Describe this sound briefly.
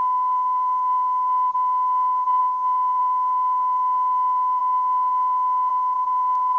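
Steady 1 kHz test tone recorded on a VHS tape.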